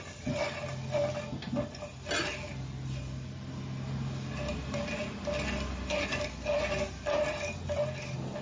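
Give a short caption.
Metal spoon stirring sugar and water in a saucepan for sugar syrup, scraping and clinking against the pan in repeated strokes.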